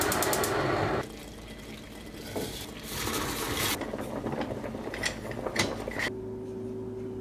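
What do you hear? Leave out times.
Kitchen stove-top sounds around a pot of water on a gas burner.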